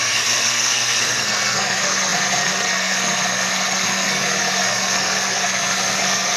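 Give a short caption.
Countertop blender with a plastic jar blending avocado, tomato, onion and serrano chiles with only a little water into a thick salsa.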